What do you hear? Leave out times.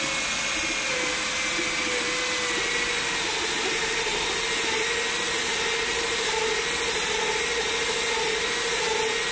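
Cordless drill with a 7/8-inch bit running steadily as it bores out a red polyurethane sway bar bushing to enlarge its hole.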